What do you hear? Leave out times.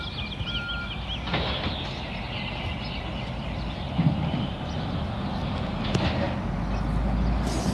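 Waste Management garbage truck working the street.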